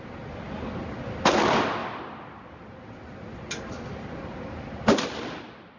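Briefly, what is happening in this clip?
Gunshots from several shooters on an indoor range, each with a long echoing tail.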